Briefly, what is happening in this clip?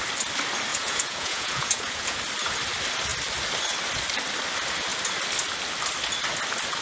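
Small volcanic stones and ash from an Etna eruption falling on pavement, roofs and cars: a dense, steady patter much like heavy rain.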